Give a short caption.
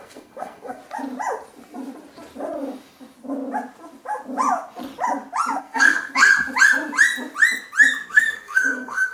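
A two-week-old golden retriever puppy whining.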